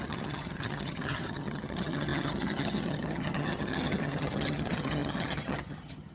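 Small hard wheels of a rolling suitcase running over rough concrete, a steady rumble with many small clicks, mixed with footsteps. It dies down about five and a half seconds in.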